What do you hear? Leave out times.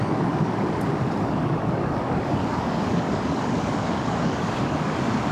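Rushing whitewater of small river rapids, heard close up as a steady loud wash.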